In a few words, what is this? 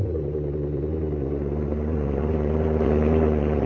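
car engine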